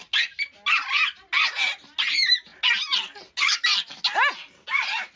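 Small puppy yapping over and over in rapid high-pitched barks, about two a second, while held and squirming.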